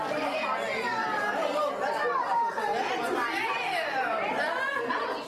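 Several voices talking over one another at once, some of them high-pitched, with no single voice clear.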